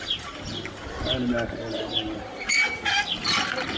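Doves cooing softly, with a few short high chirps near the end.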